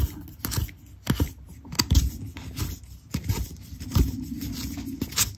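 A stack of Topps baseball cards being handled and flipped through by hand, the cards sliding and tapping against one another in faint, irregular clicks and rustles.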